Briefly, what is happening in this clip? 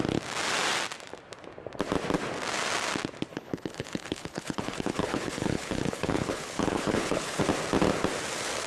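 Rubro Transbomber 144-shot, 20 mm compound firework cake firing: shots and bursts in quick succession over a haze of crackling stars.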